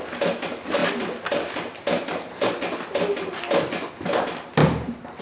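A pumpkin being carved: short, irregular scraping and cutting strokes of a carving tool in the pumpkin, several a second, with one louder knock about five seconds in.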